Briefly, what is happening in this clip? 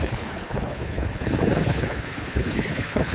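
Jet airliner's engines running as the plane passes the airport, a steady low-heavy noise throughout.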